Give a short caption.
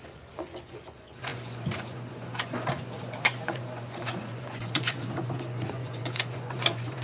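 Scissors snipping through the shells of cooked red snow crab legs on a plastic cutting board: a run of sharp, irregular clicks and snips.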